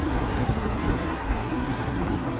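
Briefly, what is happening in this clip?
Fishing boat's engine running, a steady loud low rumble.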